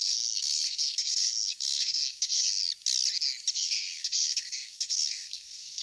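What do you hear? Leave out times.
Swiftlet calling recording: a dense, continuous chattering twitter of many edible-nest swiftlets, high-pitched and with nothing in the low range, broken only by short gaps. It is a lure call of the kind played from swiftlet houses to attract birds to roost and nest.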